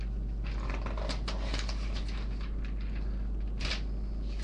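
Pages of a paper catalogue being leafed through: irregular rustles and page flicks, with two sharper flicks near the end.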